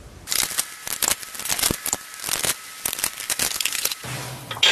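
Irregular short clicks, taps and rustling scrapes of metal parts and tools being handled on a steel workbench. A low steady hum comes in near the end.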